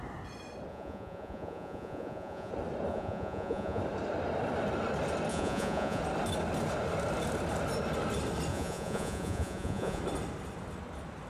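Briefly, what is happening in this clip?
City trams running on street track. One tram builds up and passes close by, a rumble with a high whine from the wheels and running gear.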